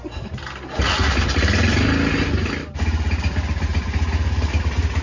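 Custom Honda CB motorcycle's single-cylinder engine being kick-started: a few knocks from the kick-starter, then the engine catches about half a second in and runs with a loud, even low pulsing, dipping briefly about two and a half seconds in.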